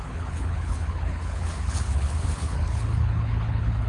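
Low steady outdoor rumble, with a few faint clicks and rustles of a nylon dog-harness strap being pulled through its plastic adjustable slider.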